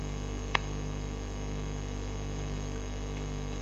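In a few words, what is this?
computer mouse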